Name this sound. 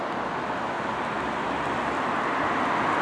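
traffic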